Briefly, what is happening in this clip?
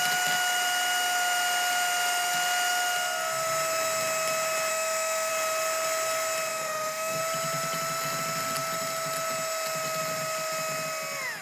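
Electric hand mixer running at high speed, its beaters whipping cream and condensed milk until thick.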